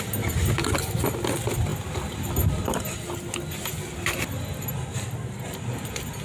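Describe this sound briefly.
Raw katla fish pieces being rubbed by hand with turmeric powder in a steel bowl.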